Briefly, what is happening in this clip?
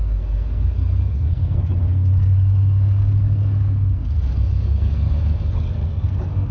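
Inside a car driving on a rain-soaked road: a steady low engine and road drone with tyre hiss from the wet pavement.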